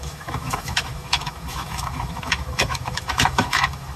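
Irregular light clicks and taps of hard plastic, about a dozen, as a 2002 Honda Accord's instrument cluster is worked loose by hand from the dashboard.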